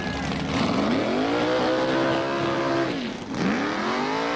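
Drag-racing car's engine revving hard through a burnout, the rear slicks spinning. The pitch rises and holds high, drops briefly just before three and a half seconds in, then climbs again and holds.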